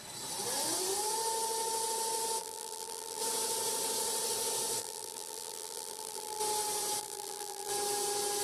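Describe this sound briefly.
Pandjiris 30-6AB welding positioner's variable-speed table drive turning the table and welding chuck in the opposite direction.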